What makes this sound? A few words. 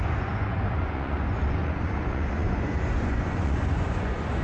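jet airliner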